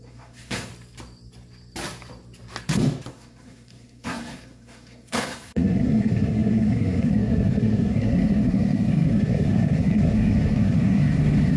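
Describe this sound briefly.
LS compact tractor's engine running steadily, heard in separate clips cut together.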